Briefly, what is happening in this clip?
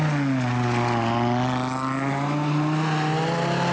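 Bilcross race car engines revving hard, their pitch rising and falling as the cars slide through a corner, with tyres squealing.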